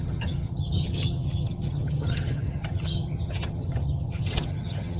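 Light metallic clicks of pliers working a spring hose clamp on a rubber power steering hose, scattered and irregular, over a steady low rumble, with a few faint high chirps.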